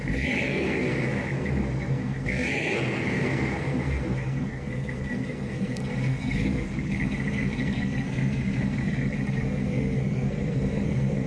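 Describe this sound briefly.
1951 Ford's lightly modified flathead V8.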